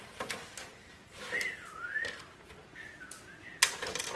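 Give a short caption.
Scattered light clicks and knocks of plastic hockey figures and pieces being handled and set down on a Playmobil tabletop hockey rink.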